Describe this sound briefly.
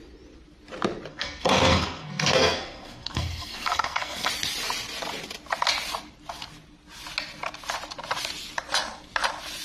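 Clicks and knocks of a plastic Thomas the Tank Engine toy train being handled and worked by hand.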